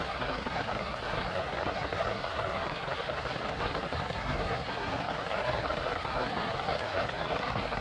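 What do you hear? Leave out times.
Steady rain falling on a river, an even hiss of drops that holds constant with no let-up.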